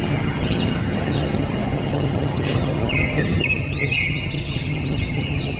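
Small birds chirping in short repeated high-pitched groups over a steady low outdoor rumble.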